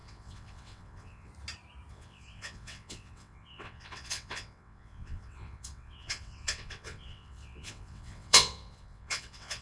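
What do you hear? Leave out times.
Irregular sharp metal clinks of a socket and long breaker bar on a car wheel's lug nuts as they are fitted and turned, a few clinks much louder than the rest.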